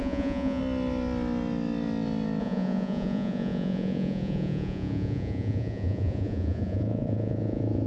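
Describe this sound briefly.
Kawasaki Ninja 400's parallel-twin engine heard on board at track speed. Its pitch falls and rises repeatedly with throttle and gear changes through the corners.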